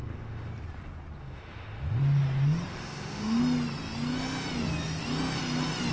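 Off-road race vehicle's engine revving hard under load in the mud, its pitch rising about one and a half seconds in, then swinging up and down repeatedly as the throttle is worked.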